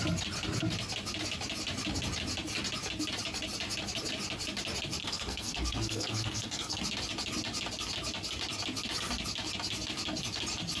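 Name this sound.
machine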